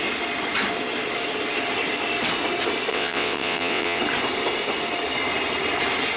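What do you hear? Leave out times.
Freight train of container flatcars rolling past: steady wheel-on-rail rumble with irregular sharp clicks as the wheels cross rail joints.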